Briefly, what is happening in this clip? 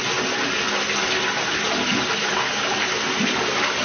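Water running steadily into a bathtub while a dog is being washed in it.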